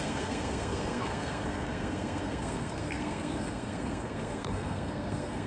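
Steady city street traffic noise, with a single sharp knock about four and a half seconds in.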